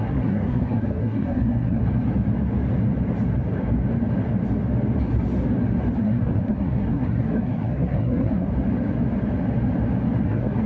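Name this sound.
tram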